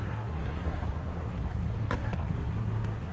in the Park, Rode NT4+Zoom H4n
Sanzhong District, New Taipei City, Taiwan